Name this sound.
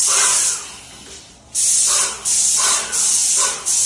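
spray gun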